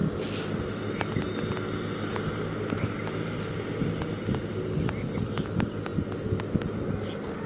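Steady low background hum with faint, irregular ticks from typing on a phone's on-screen keyboard.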